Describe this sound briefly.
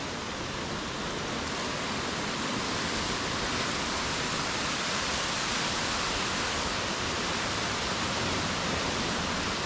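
Sea surf surging and breaking on the rocks below a cliff: a loud, steady rush of white water with no separate crashes standing out.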